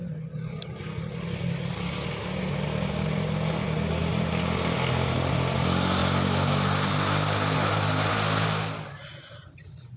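A passing motor vehicle's engine: a steady hum that gradually grows louder, peaks about five and a half to eight and a half seconds in, then fades away.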